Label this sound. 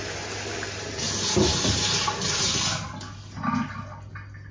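water tap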